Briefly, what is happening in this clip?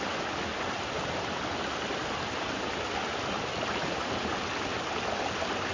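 Shallow stream water rushing and splashing over small rock cascades of a terraced waterfall: a steady, continuous rush of water.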